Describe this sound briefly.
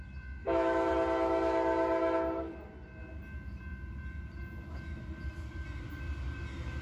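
Amtrak GE P42DC diesel locomotive blowing its horn in the grade-crossing pattern: long, long, short, long. After the horn stops, the engine and the train's running noise rumble louder and louder as the passenger train rolls in close past.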